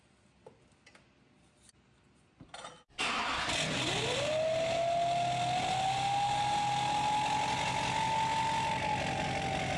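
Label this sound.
diesel engine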